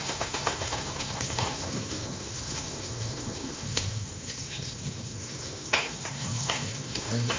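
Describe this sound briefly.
Chopped garlic and onion sizzling in oil in a nonstick frying pan, with a wooden spatula scraping and knocking against the pan as they are stirred.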